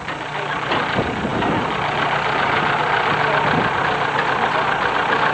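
1914 Rumely 20-60 tractor running steadily at close range, with a couple of short knocks about half a second in.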